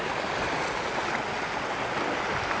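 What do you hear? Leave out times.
Small waves washing steadily onto a sandy beach.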